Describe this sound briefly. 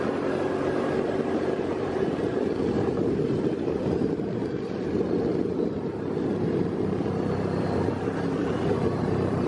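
Side-by-side UTV's engine running steadily as it drives along a road.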